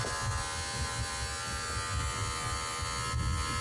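Electric hair clippers switching on and running with a steady buzz.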